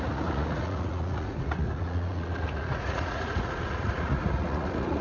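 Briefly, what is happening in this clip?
Wind rushing over the microphone with the steady road and engine noise of a slow-moving car, with a few faint clicks.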